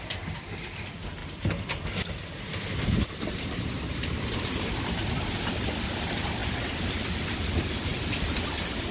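Hail ticking against a window pane in sharp scattered clicks, then a thump about three seconds in. After it comes the louder, steady hiss of a heavy rain and hail downpour from a thunderstorm.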